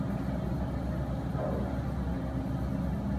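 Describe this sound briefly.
Excavator's diesel engine running at a steady speed: a constant low hum that neither revs up nor dies down.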